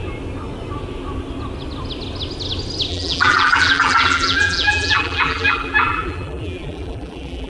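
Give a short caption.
Turkey calling.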